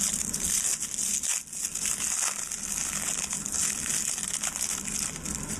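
Foil trading-card pack wrapper crinkling and crackling as it is handled and torn open by hand, with one sharper crackle about one and a half seconds in.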